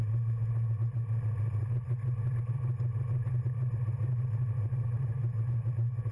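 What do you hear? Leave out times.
1966 Ford Mustang's 347 stroker small-block V8 running steadily at low revs while the car rolls slowly, a loud, even low drone heard from inside the cabin.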